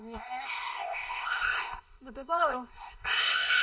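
A young child crying: two long, high wails with a short, lower whimper between them.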